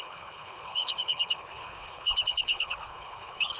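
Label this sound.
bald eagle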